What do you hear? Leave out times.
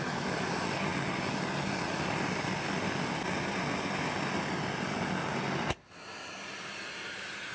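Central vacuum baseboard sweep inlet switched on.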